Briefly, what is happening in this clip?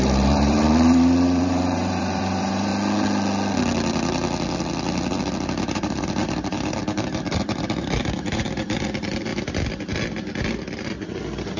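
A Top Fuel nitro drag motorcycle engine running.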